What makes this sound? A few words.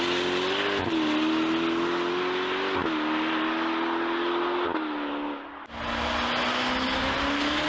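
sports car engine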